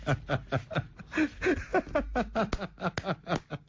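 Laughter: a long run of short 'ha' pulses, about four a second, set off by a joke in a studio conversation.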